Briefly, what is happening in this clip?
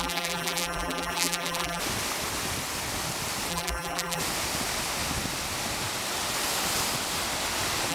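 Steady rush of whitewater pouring through a pump-fed artificial slalom channel, a dense continuous noise of rapids over concrete and boulders.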